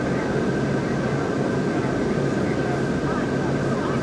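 Steady drone inside a motor coach's cabin from the engine and ventilation, with a thin high whine running through it.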